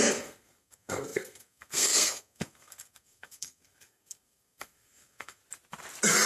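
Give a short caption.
A BowTech Octane compound bow is shot.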